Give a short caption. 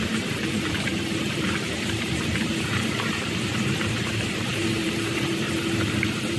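A pot of pork bone and vegetable soup boiling steadily: an even bubbling hiss with a few small pops, over a faint steady low hum.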